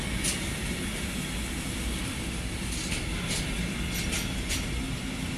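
Intermodal freight wagons carrying lorry trailers rolling past on the rails: a steady low rumble of wheels on track. Several short, sharp high-pitched ticks come now and then, most of them bunched in the second half.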